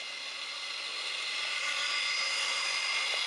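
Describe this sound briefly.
Model railway train running on the track: a steady electric-motor whine with wheels clicking over the rail joints.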